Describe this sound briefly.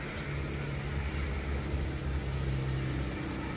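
Car engine idling steadily with a low hum.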